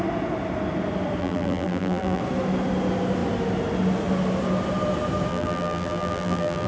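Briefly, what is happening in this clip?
Madrid Metro train pulling into an underground station: a whine that falls steadily in pitch as the train slows, over a steady rumble of wheels on rails that grows slightly louder as it comes alongside.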